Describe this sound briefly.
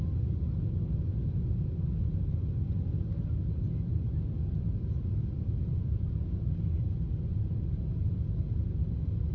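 Cabin noise of a Boeing 777-300ER taxiing: a steady low rumble from its GE90 engines at low power and the wheels rolling on wet pavement.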